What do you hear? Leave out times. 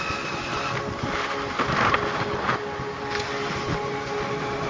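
Two-wheeler engine running at road speed.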